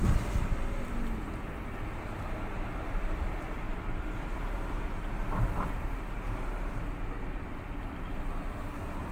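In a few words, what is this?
traffic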